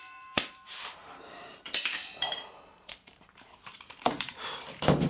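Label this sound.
handling noise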